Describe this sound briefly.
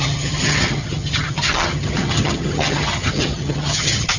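Wood and charcoal being handled and knocked about at an open wood fire: scraping.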